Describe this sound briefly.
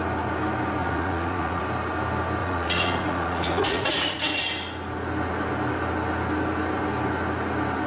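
Wood lathe motor running with a steady hum.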